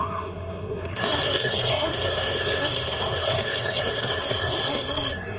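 An electric bell ringing continuously, like an alarm clock or telephone bell. It starts about half a second in and cuts off about four seconds later.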